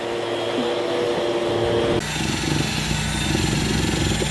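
A steady machine hum, then, from about two seconds in, a Ryobi cordless drill with a wire brush spinning against a rusty metal pipe to scour off the rust, a steady grinding whir with a hiss.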